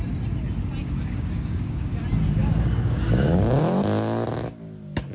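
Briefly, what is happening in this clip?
Car engines at a street car meet.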